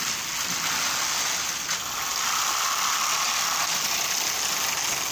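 Very large pleated insect screen being pulled along its track: a steady sliding noise that starts just after the beginning, with two sharp clicks about one and a half and three and a half seconds in.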